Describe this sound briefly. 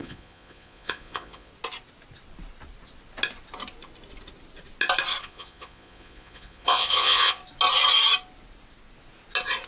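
Utensil clinking and scraping against a stainless steel pot as cooked seed grain is scooped out onto plates. Scattered light clinks.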